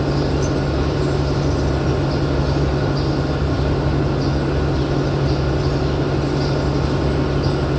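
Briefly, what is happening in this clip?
Diesel locomotive engine running with a steady low drone as a train approaches.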